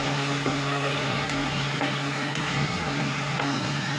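A handful of light, sharp metallic clicks as clutch plates and drum parts are shifted by hand inside a 10R80 automatic transmission case, over a steady low background hum.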